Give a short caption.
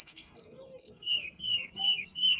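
Caged tledekan gunung singing: bursts of high, fast trills and series of rising whistled notes in repeated phrases, with single chips scattered between them.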